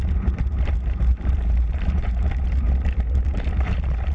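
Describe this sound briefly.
Mountain bike rolling fast down a dirt trail: a steady low rumble of wind buffeting the microphone and knobby tyres on packed dirt, with frequent small clicks and rattles from the bike over the rough ground.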